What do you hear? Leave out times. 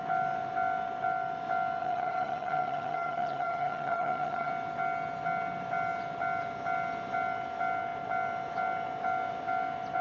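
Level-crossing warning bell ringing in a steady, evenly pulsing pattern as a diesel-hauled train approaches.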